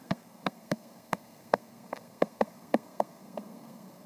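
Stylus tip tapping on an iPad's glass screen while a word is handwritten: about ten short, sharp taps at an uneven pace.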